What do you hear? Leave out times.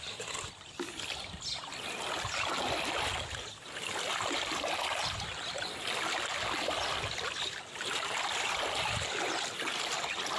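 Shallow river water splashing and trickling as someone wades through it and rummages along the pebbly bottom by hand, rising and falling in repeated swells.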